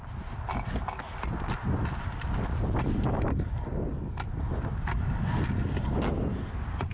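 Stunt scooter's 110 mm wheels rolling over concrete, a steady low rumble broken by sharp clicks and knocks as the wheels cross joints and the scooter rattles.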